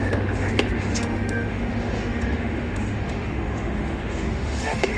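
A man whispering, with a steady low hum underneath that fades about two-thirds of the way through.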